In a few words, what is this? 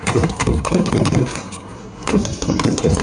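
raisins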